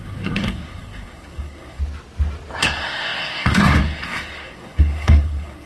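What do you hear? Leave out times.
Metal wrenches and shock absorber parts knocking and clunking on a wooden workbench while a pit bike rear shock is screwed back together with a pipe wrench and an adjustable wrench.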